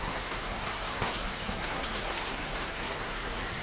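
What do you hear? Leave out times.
Steady rain falling, an even hiss with many small scattered drop hits. It stays level throughout, with no thunder.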